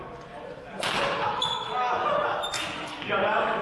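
Badminton racket strikes on a shuttlecock: two sharp hits about two seconds apart, echoing in a gymnasium, with a short shoe squeak on the court floor between them.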